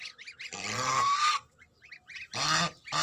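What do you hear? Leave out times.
Domestic geese honking in about six loud bouts of rapid, repeated honks, with short pauses between the bouts.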